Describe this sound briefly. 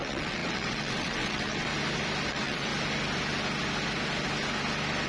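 Log band sawmill running: a steady, dense rushing noise with a low hum underneath.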